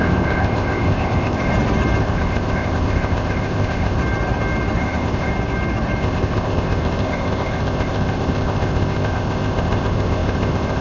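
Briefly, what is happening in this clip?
KTMB Class 26 diesel-electric locomotive engine running with a steady drone and a steady whine.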